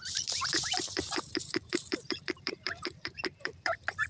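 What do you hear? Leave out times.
Grey francolins calling.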